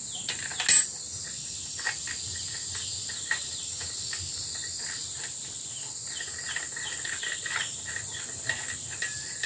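Metal parts handled while a brush cutter blade is bolted onto the cutter head: one sharp metallic click about half a second in, then faint scattered ticks as the bolt and nut are turned by hand. A steady high insect drone runs underneath.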